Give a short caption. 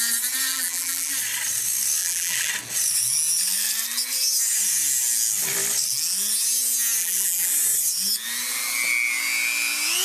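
Handheld rotary tool running at high speed, grinding into the bottom of the metal can of an old electrolytic capacitor. Its whine sags and climbs back again and again as the bit bites and lets go, over a high hiss of cutting.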